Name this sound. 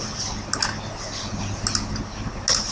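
computer mouse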